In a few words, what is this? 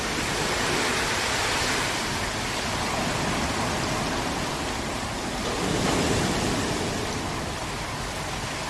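rain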